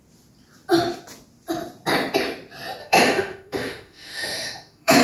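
A boy coughing repeatedly, about six short coughs, the loudest one near the end.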